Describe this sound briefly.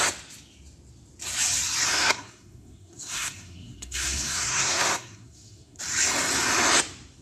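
A steel camping-knife blade slicing through a sheet of lined notebook paper in repeated strokes.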